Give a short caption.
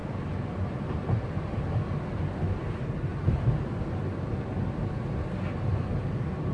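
Car driving at road speed, heard from inside the cabin: a steady low rumble of engine and tyre noise.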